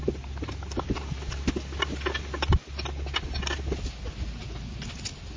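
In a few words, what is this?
hand tools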